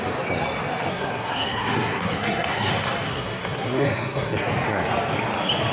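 Table tennis ball clicking off rubber paddles and the table in a rally, a few sharp hits at uneven intervals, over a steady murmur of background voices.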